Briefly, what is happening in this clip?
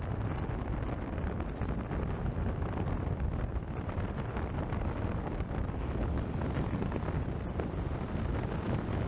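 Wind buffeting a helmet-mounted microphone over the steady drone of a flexwing microlight trike's Suzuki G13BB 1.3-litre four-cylinder engine, through the roll down the runway and the climb-out.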